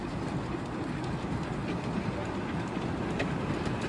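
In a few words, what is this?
steam train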